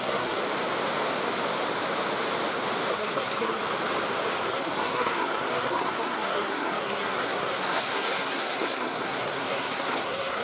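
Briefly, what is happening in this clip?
Ocean surf breaking and washing in, heard as a steady, even rush of water noise.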